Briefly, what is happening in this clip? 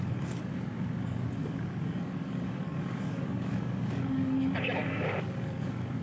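Steady low drone of the port's cargo-handling machinery, the container crane and ship's plant, during container discharge from the hold.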